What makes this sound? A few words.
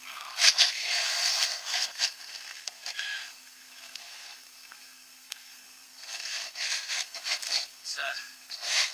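footsteps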